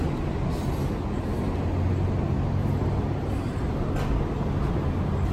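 Steady low rumble and hum of an underground light-rail station, with its escalators running.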